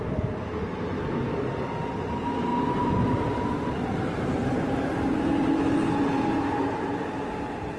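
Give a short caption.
PKP Intercity electric passenger trains.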